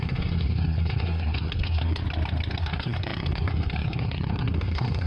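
Car engine idling just after a cold start, heard at its twin exhaust tailpipes: a steady, uneven low exhaust note. The idle is very low, which the owner puts at about 300 RPM.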